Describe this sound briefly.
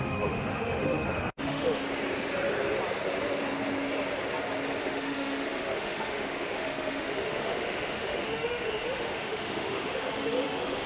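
Airport terminal ambience: indistinct voices over a steady background hum.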